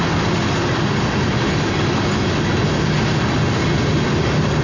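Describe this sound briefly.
A BNSF unit coal train's steel hopper cars rolling past close by, their wheels on the rail making a steady, loud rumble.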